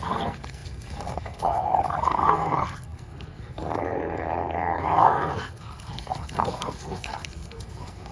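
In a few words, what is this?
dog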